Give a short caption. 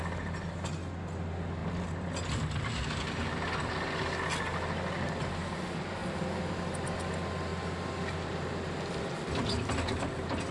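Diesel engine of a Takeuchi compact excavator or track loader running steadily while it works, with a few short knocks and clanks.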